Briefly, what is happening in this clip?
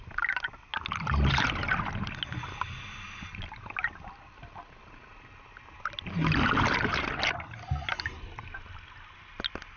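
Scuba regulator breathing heard underwater.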